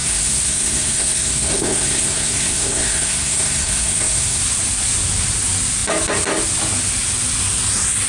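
Chopped onions sizzling in hot oil in a stainless steel frying pan, stirred and turned with a wooden spatula: a steady frying hiss as the onions soften. A short clatter about five and a half seconds in.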